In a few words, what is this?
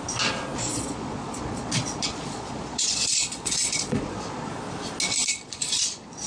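fire tongs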